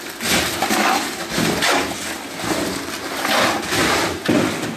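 Shovels scraping through wet concrete and buckets of concrete being handled and emptied: a run of irregular scrapes and knocks, about one a second, with a sharp knock about four and a half seconds in.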